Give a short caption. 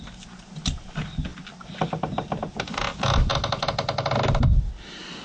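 Raccoon eating, making a string of crisp clicks and crunches of chewing.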